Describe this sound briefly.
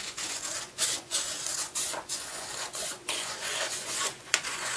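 Scissors cutting through a large sheet of construction paper in a quick run of repeated snips, with the paper rustling as it is turned.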